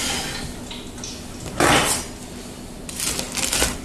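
A single sharp clatter of kitchenware on a wooden cutting board about two seconds in, then a chef's knife crunching through a crisp, double-fried crab rangoon wonton near the end.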